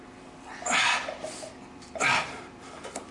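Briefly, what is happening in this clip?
A loaded barbell pressed overhead for reps.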